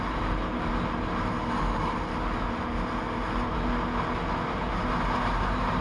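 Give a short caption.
Motorcycle running at steady cruising speed, its engine a faint drone under strong wind and road noise on the bike-mounted microphone.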